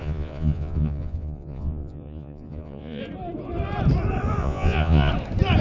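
Low wind rumble on the microphone, then from about halfway several voices shouting at once, overlapping and growing louder toward the end.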